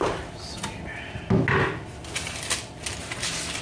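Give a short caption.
Packaging and small accessories being handled on a workbench: irregular rustles, scrapes and light knocks.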